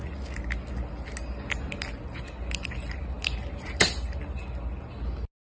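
Grey cat biting and licking a person's wrists: many sharp wet mouth clicks and smacks over a low steady rumble, cutting off abruptly near the end.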